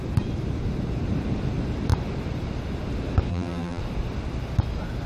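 Beach volleyball being struck by players' forearms and hands during a rally: five sharp thuds, roughly one every second and a half, over a steady background hiss.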